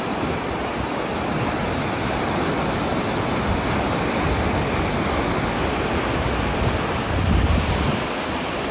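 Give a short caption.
Steady wash of surf with wind buffeting the microphone.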